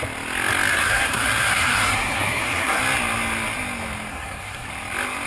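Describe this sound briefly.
Suzuki DR-Z400's single-cylinder four-stroke engine revving up and easing off again and again as the dirt bike is ridden hard.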